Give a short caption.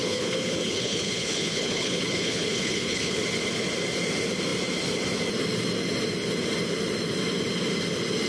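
F-15E Strike Eagle twin jet engines running at taxi power: a loud, steady rush with a high, even whine.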